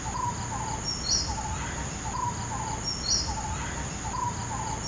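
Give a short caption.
Insects and birds: a steady high-pitched insect drone.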